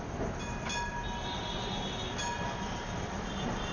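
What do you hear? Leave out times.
Tram running on its rails through a street junction, heard from inside the car: a steady low rumble with several sharp knocks as the wheels pass over rail joints and crossings, and thin high-pitched wheel squeal that comes and goes.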